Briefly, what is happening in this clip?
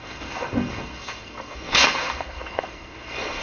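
Rustling and crinkling of a shiny PVC jacket and trousers worn over a sauna suit as the wearer moves and adjusts them.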